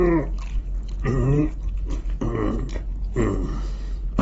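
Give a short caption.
A man chewing a mouthful of pepperoni pizza.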